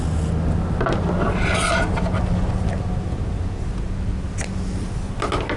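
Scissors snipping orange acrylic yarn and the rub of yarn and a crocheted piece being handled, with a short rasp and several small clicks near the end. A single sharp tap about half a second in is the loudest sound.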